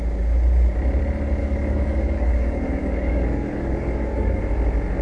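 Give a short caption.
A vehicle driving along, its engine and road noise over a constant deep rumble; the engine's pitch rises a few times as it speeds up.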